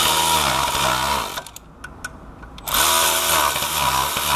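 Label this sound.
power tool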